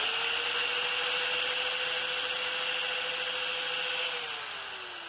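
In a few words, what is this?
grinder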